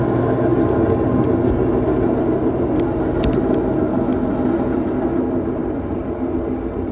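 Metra commuter train rolling past, a steady rumble of wheels on rails that slowly fades as the train moves away, with a few faint clicks about halfway through.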